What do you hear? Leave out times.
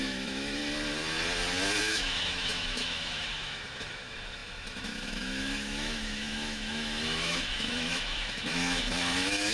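Dirt bike engine under a rider's throttle, repeatedly revving up and falling back in pitch through the gears.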